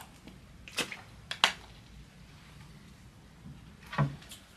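A plastic water bottle handled during a drink: two sharp plastic clicks about a second in, half a second apart, and a short duller knock a little after four seconds, over quiet room tone.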